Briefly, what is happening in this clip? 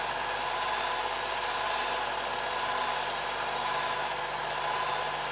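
Cine film projector running, an even mechanical whirring clatter with steady tones that holds at one level throughout.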